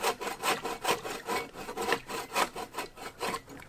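Hand saw cutting through a log, rapid even back-and-forth strokes.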